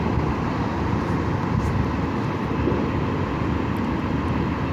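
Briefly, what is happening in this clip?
Steady drone of idling transit bus engines, with a faint steady whine above it.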